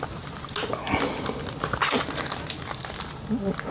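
A CD's packaging being handled: small rustles and ticks, with two sharp clicks about a second apart near the start and middle.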